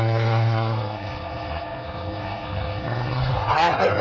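Race trucks' diesel engines running on a dirt track: strong in the first second, easing off, then building again. A commentator's voice comes in near the end.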